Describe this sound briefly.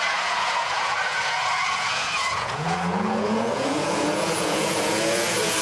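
Two drift cars sliding side by side: tyres squealing and skidding under wheelspin, over the engines revving. The engine pitch sags.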